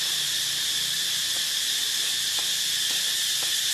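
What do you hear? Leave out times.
Steady chorus of forest insects such as cicadas or crickets: a continuous high-pitched buzzing drone that holds two constant pitches, one high and one lower.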